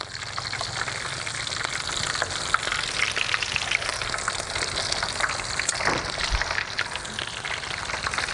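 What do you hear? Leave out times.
Food frying in hot oil in a steel wok: a steady sizzle thick with fine crackles.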